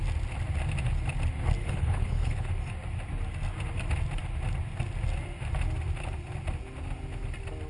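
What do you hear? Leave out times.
Wind buffeting and rumbling on the action camera's microphone on a moving touring motorcycle, with the engine and road noise underneath.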